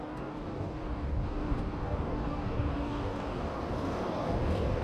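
Street traffic noise: a steady rumble of vehicles going by, growing louder about a second in.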